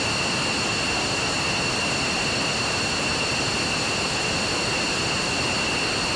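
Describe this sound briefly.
F-15E Strike Eagle's twin Pratt & Whitney F100 turbofan engines idling on the ground: a loud, steady rush with a high turbine whine at several fixed pitches.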